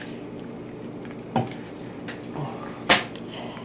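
Spoon-feeding a baby: two brief sharp sounds from the spoon and the baby's mouth, a small one about one and a half seconds in and a louder one about three seconds in, over a low steady room hum.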